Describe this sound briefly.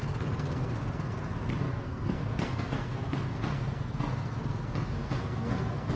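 Dirt bike engines idling steadily, with people's voices mixed in.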